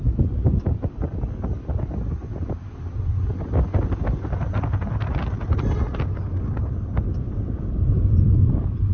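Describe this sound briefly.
Ride noise of a vehicle driving along a city street: a steady low rumble.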